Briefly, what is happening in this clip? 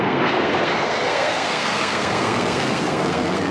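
Jet noise from a Sukhoi Su-22M4's AL-21F-3 turbojet during a low banking display pass.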